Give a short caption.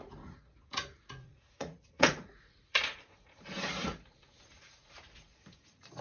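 Sharp clicks and knocks of small metal parts being handled.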